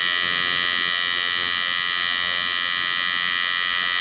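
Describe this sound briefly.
Electric tattoo machine buzzing steadily while its needle lines a tattoo into skin.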